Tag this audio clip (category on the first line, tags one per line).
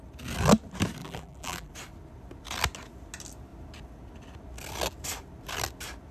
Sound effects > Human sounds and actions
continue
cut
paper